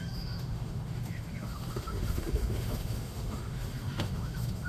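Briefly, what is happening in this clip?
Canada geese feeding close by, giving clusters of short, rapid low calls.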